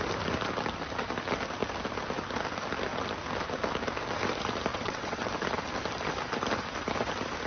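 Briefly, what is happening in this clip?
Steady rain falling, heard from under a camping tarp.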